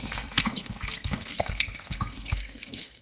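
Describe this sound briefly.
Pine disinfectant cleaner poured from a gallon jug, splashing steadily onto sponges and suds in a plastic basin.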